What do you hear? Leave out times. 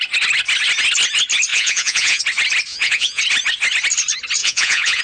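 Yellow-vented bulbuls (terucukan) calling and chattering without a break, many bubbly calls overlapping, played loud as a bird-trapping lure recording.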